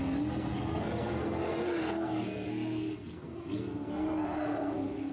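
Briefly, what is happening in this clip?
Dirt-track race cars running laps on a clay oval, their engines rising and falling in pitch as they accelerate through the turns and pass by one after another.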